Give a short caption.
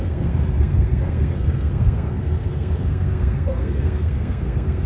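Covered grain hopper cars of a freight train rolling past: a steady rumble of steel wheels on the rail with rapid clicking.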